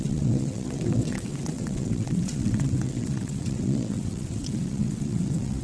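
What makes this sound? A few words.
thunder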